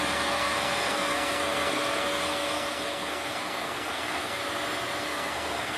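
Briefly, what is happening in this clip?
Vax Platinum Power Max carpet washer running.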